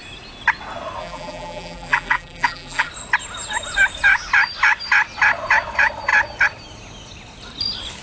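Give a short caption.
Wild turkey calling: a few single sharp notes.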